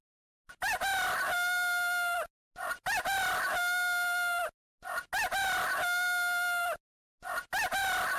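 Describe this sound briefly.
Rooster crowing.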